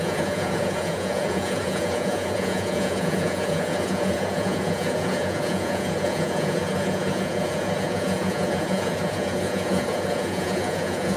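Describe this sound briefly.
Coconut coir spinning machine running steadily, a continuous mechanical hum with constant tones that does not change.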